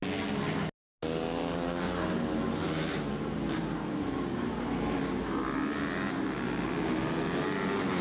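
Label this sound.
motorcycle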